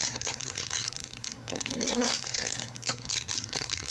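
Crinkly plastic of a small toy blind bag being crumpled and tugged in the hands while it resists opening, with many quick crackles. A short hummed vocal sound comes about two seconds in.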